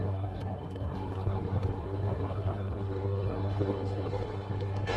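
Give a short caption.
Steady low road rumble of a moving vehicle heard from inside the cabin while crossing a bridge.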